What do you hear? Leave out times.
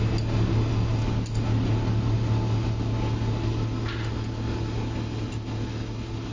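Steady drone of ship's machinery.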